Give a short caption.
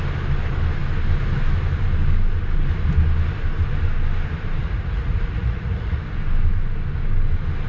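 Ford FPV GS ute's V8 engine running steadily as the ute cruises along a dirt road, a deep low hum with road and wind noise buffeting the outside-mounted microphone.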